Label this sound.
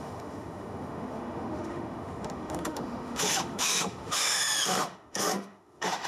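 circular saw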